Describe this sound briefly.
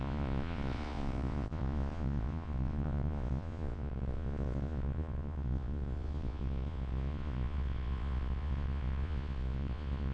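A car driving, with steady road and engine noise.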